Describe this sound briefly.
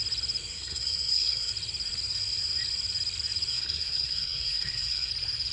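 Night chorus of crickets and other insects.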